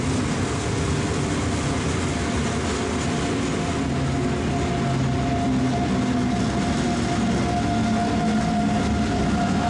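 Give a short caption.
ÖBB Railjet Xpress train pulling out of the station close by: a steady, loud rumble of wheels and running gear.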